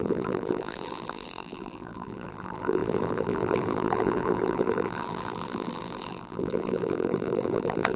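Scuba diver's breathing heard underwater: exhaled bubbles gurgling out of the regulator in three bursts of about two seconds each, with a quieter hiss between breaths.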